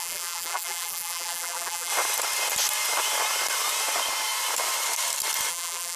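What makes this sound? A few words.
metal parts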